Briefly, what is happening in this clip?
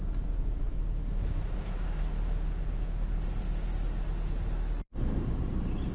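Vehicle engine running while under way, a steady low rumble.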